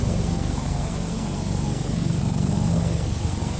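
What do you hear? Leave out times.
Open-field ambience: a steady low rumble with a thin, steady high insect buzz running above it.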